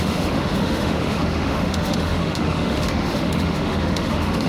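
Steady airliner cabin noise in flight: a low drone under an even rushing hiss. A few faint crinkles of a plastic snack wrapper being handled sit on top.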